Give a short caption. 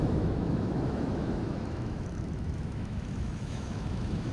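Wind buffeting the microphone over surf breaking and washing up the beach.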